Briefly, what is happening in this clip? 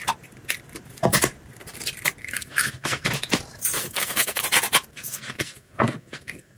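Kitchen food-prep handling sounds: scattered small clicks, taps and scrapes of a wire whisk in a plastic measuring cup and a knife on a plate and counter.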